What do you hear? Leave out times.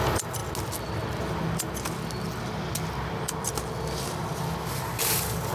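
Hand pruning shears snipping the stems off freshly dug yam bean (jicama) roots: a string of sharp, irregular clicks.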